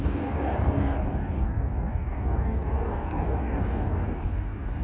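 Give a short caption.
A vehicle passing by.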